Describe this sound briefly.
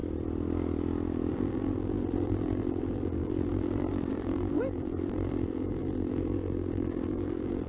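Dirt bike engine running at a steady, even pace while under way on a trail, heard up close from the rider's own bike.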